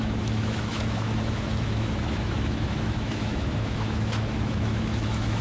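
Newton custom dive boat running past at speed: its engine gives a steady low drone under the rushing of water along the hull and bow wave.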